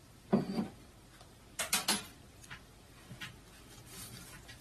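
Small objects handled on a workbench: a dull thump about half a second in, then a sharper clatter of clicks around two seconds in, and a brief faint hiss near the end.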